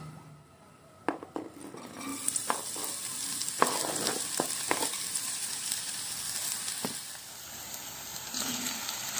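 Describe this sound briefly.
Minced beef and onion sizzling as they fry in oil in a nonstick frying pan, with scattered taps and scrapes of a utensil stirring them. The sizzle changes abruptly a few times.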